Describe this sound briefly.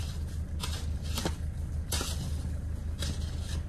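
Snow shovel striking and scraping at packed snow around a stuck car's front tire.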